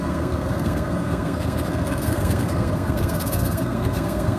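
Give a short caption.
Felt-tip marker rubbing on paper in short strokes as a drawing is coloured in, over a faint steady low hum.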